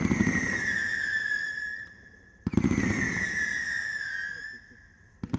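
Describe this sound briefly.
Multi-shot firework cake (a 107-shot combination Roman candle) firing: two dense volleys of rapid shots.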